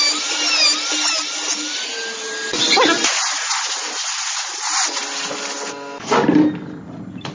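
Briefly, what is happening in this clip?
Handheld trim router running and cutting into pine, its whine wavering in pitch as it bites.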